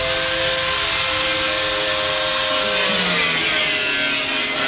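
Hand-held electric power tool running steadily as it cuts through the old melamine crossbar of a bathroom vanity cabinet and its fixings.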